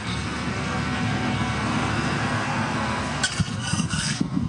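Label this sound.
metal tools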